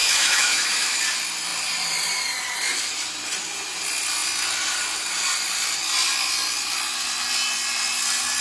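Ryobi circular saw cutting through a sheet of thin plywood: a loud, steady cut under load, the blade winding down after the piece comes free.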